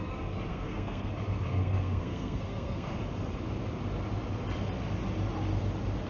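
Engine and exhaust of a classic car or hot rod running at low speed, a steady low rumble that swells briefly about one and a half seconds in.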